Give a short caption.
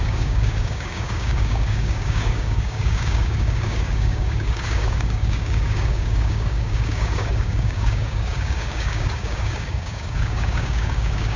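Wind buffeting the microphone over the steady rush of water along the hull of a sailboat under way, with a low rumble throughout.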